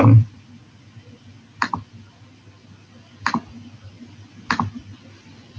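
Three sharp clicks about a second and a half apart, each followed closely by a softer second click, from a computer mouse being clicked.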